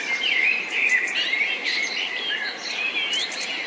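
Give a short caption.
A chorus of many small birds chirping and calling at once.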